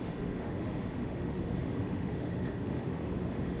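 Steady low rumble of supermarket background noise beside an open refrigerated display case, with a faint high steady tone.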